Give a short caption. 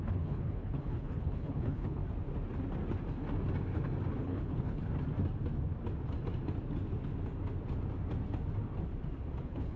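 Miniature steam train rolling steadily along its track, a continuous rumble with clickety-clack of the wheels on the rail joints.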